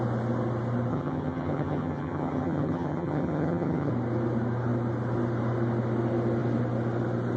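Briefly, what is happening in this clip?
Tugboat's diesel engine running steadily under load while towing a barge: a constant low drone with several steady tones that does not change.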